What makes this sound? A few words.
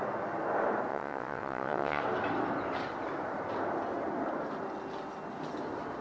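jet aircraft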